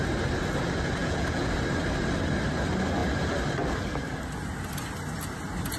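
Hailstorm: a steady roar of wind-driven hail and rain. About four seconds in there is a sharp click, and after it the roar is quieter, with a few scattered ticks of hailstones.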